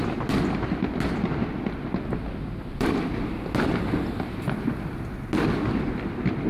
Ligong St., Taipei City - The sound of fireworks
The sound of fireworks
Binaural recordings, Sony PCM D50 + Soundman OKM II